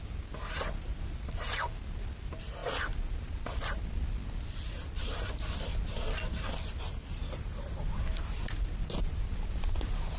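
A stick scraping and stirring wet clay on a metal tray drying over a fire, in short strokes about once a second, with a few sharp clicks near the end over a low steady rumble.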